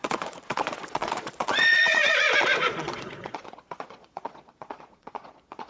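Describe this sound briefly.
Horse hoofbeats in an even clip-clop, growing louder.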